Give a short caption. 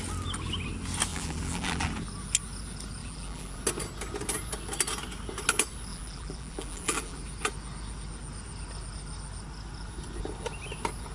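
Clinks, taps and knocks of metal camp cooking gear being handled: a folding steel stove and a brass alcohol burner.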